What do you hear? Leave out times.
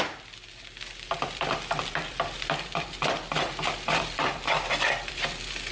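Wooden spatula scraping and tapping against a skillet in quick runs of short strokes as frying shredded potatoes and onions are stirred and turned. The potatoes are sticking to the worn nonstick pan and are being scraped loose.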